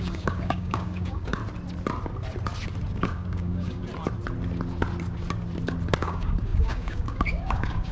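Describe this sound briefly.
Repeated sharp pops of hard paddles striking a plastic pickleball, coming irregularly through a rally, with voices chattering in the background.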